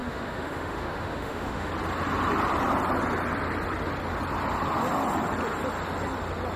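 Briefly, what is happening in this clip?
Street traffic ambience.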